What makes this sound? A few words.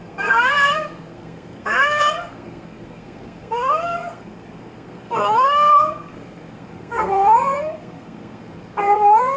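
cat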